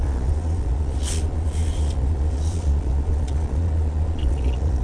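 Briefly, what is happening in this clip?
Steady low background hum with a faint hiss, and a few faint, brief soft rustles.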